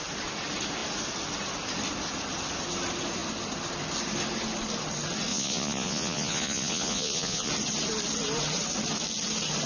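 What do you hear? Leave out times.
Horizontal flow-wrapping packing machine running, a steady mechanical noise with a strong high hiss, with workshop voices underneath.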